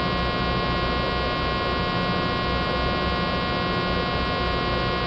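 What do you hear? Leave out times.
Steady electrical mains hum with a buzzy edge, unchanging in pitch and level.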